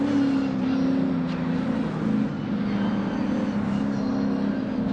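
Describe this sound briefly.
Several V8 Thundercar race cars at high revs through a corner, engine pitch stepping up and down slightly, with a few short sharp cracks.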